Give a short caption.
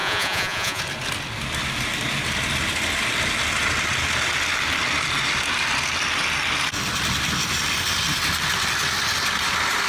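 Battery-powered Plarail EF65 toy locomotive running on blue plastic track. Its small motor and gears whirr and its wheels rattle along the track, louder at some moments than at others.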